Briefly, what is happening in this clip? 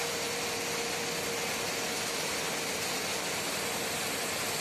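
Steady engine and road noise of a vehicle cruising at speed on a smooth highway, with a constant hum running through it.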